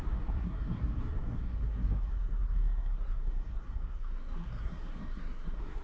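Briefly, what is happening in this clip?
Car driving at town speed, heard from inside the cabin: a steady low rumble of engine and tyre noise.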